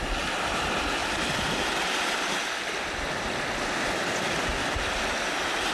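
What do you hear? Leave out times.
Gentle surf washing up onto a sandy beach in small waves.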